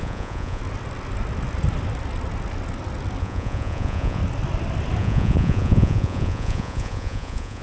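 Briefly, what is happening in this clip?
City street traffic heard from a moving bicycle: cars passing close by in the adjacent lane, their tyre and engine noise swelling and fading, over a steady low rumble of wind on the microphone.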